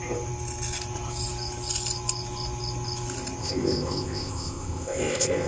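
Insect chirping in a quick run of short, high chirps, about four a second, that starts about one and a half seconds in and stops near the five-second mark, over a steady low hum.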